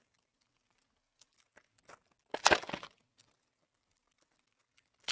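Trading-card pack wrappers and cards being handled, crinkling and tearing: one short, sharp burst about two and a half seconds in, then a longer rustle starting near the end.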